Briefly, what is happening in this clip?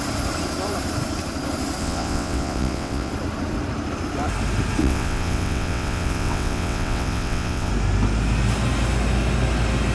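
Fire engine's engine running steadily with a low rumble, with a few short knocks over it.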